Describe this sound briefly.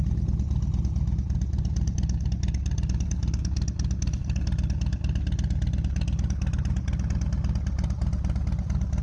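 2013 Harley-Davidson Dyna FXDBP's air-cooled V-twin idling steadily through a de-catted Wide Glide head pipe and Rush slip-on mufflers, with a loud, low exhaust note.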